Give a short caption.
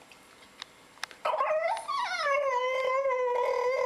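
French bulldog puppy 'talking'.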